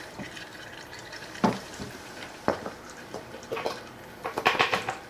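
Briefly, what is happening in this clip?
Engine oil dripping and trickling out of an open oil-pan drain hole into a drain pan.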